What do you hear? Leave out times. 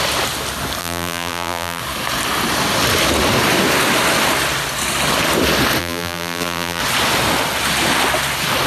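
Small waves washing up a sandy beach.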